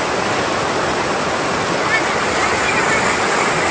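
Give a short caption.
River rapids rushing over and between large boulders: a steady rush of white water.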